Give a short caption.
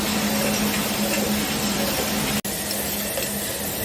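Aluminium aerosol can printing line running: a steady machine hum with a constant scatter of light metallic clicks and clinks as cans move along the chain conveyor and onto the mandrels.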